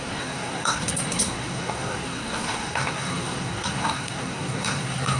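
Steel spoon stirring custard powder into milk in a ceramic bowl, clinking and scraping against the bowl in light, irregular ticks, the sharpest about half a second in. A faint steady hum sits underneath.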